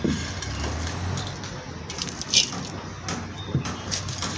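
Sand pouring in a thin stream onto a soil mix in a metal tub, a grainy hiss with scattered ticks of grit and a sharp click close to two and a half seconds in.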